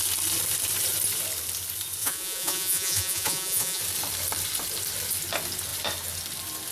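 Chopped onions sizzling in hot oil in a black kadai, loudest right after they go in and easing slowly. A wooden spatula stirs them, with a few sharp knocks and scrapes against the pan.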